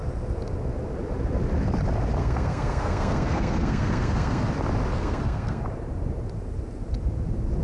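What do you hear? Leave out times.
Airflow from a paraglider's flight buffeting the camera microphone.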